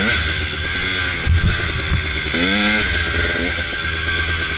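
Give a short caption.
Two-stroke KTM dirt bike engine, heard from a camera on the bike, revving up and down with the throttle as it rides a trail.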